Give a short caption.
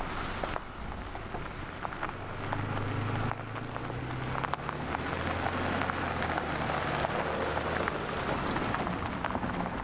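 Mercedes-Benz GLE 350d SUV with its six-cylinder diesel driving slowly over a gravel track: tyres crunching on the gravel over a low engine hum.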